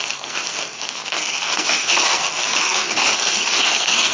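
Thin clear plastic bag crinkling as fingers untie and open it, with many small crackles, getting louder about a second in.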